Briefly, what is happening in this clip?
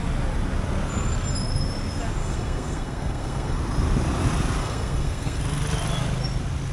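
Roadside street traffic: a steady rumble of motorcycle and car engines.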